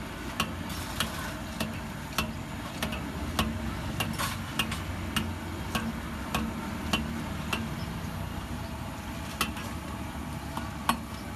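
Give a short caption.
Sweet potato balls frying in a wok of hot oil, with a steel ladle clicking and scraping against the wok, over a low steady rumble.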